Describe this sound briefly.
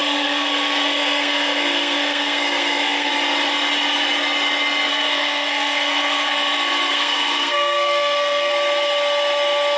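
CNC router spindle running a small end mill through a block of hardwood, a steady whine over the noise of the cut.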